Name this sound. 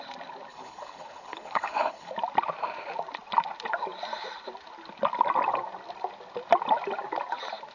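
scuba bubbles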